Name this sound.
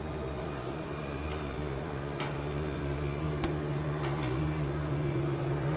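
crane engine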